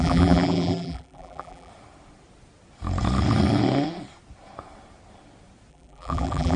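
A person snoring: three loud, rattling snores, each a little over a second long, about three seconds apart.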